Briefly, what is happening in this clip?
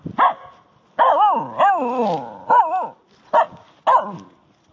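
Excited Finnish Spitz barking, or 'talking': two long calls that waver up and down in pitch.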